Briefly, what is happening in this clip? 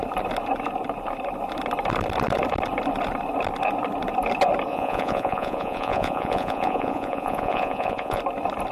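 Bicycle rolling along, heard through a handlebar-mounted camera: continuous rattling and clicking of the bike and mount over the road surface, with a few sharper knocks.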